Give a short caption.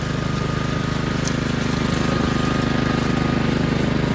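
Billy Goat hydraulic-drive walk-behind brush hog running steadily at full throttle while cutting weeds and brush, with a thin whine over the engine.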